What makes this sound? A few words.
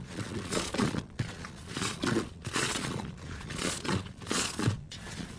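slime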